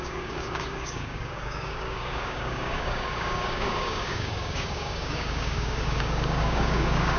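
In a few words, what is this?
motorbike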